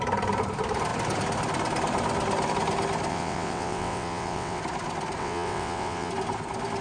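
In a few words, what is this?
herb slicer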